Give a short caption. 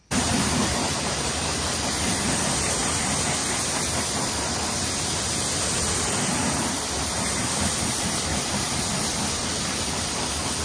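Pressure washer spraying a car's alloy wheel and tyre with a loud, steady hiss.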